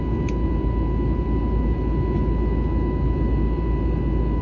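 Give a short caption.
Airbus A320neo cabin noise from a window seat beside the engine: a steady, unchanging rumble of jet engine and airflow, with a steady high whine over it.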